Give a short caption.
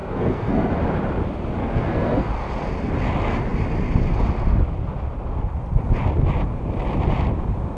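Airflow rushing and buffeting over an action camera's microphone during a tandem paraglider flight, rising and falling in gusts, with a few brief flaps of louder rush.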